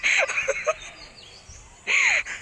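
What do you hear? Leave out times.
Crows cawing in a series of harsh calls.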